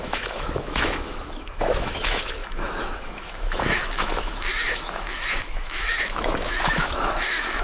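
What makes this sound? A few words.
footsteps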